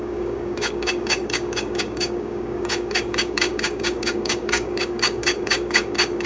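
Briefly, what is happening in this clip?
Lemon peel being grated on a small metal box grater.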